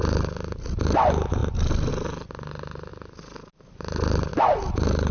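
A domestic cat purring in slow, rhythmic breaths, with a short, sharp cat call twice, about three and a half seconds apart.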